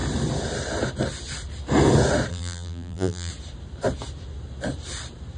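Mechanical pencil scratching across paper as lines of a box diagram are drawn: a couple of longer strokes, then several short quick ones.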